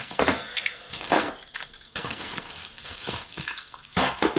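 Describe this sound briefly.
Bubble wrap and a cardboard box rustling and crinkling in irregular bursts as small plastic toy cars are pulled out by hand, with short knocks as the toys are handled and set down.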